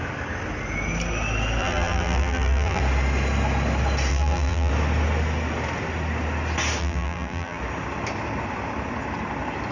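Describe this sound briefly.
City transit buses pulling away and driving past.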